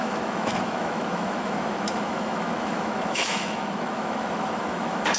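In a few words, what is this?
MIG welder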